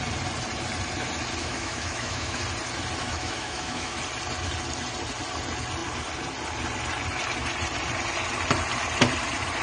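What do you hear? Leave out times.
Steady motor hum.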